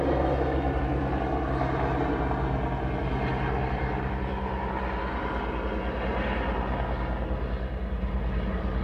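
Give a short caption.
Low engine rumble with a steady hum underneath.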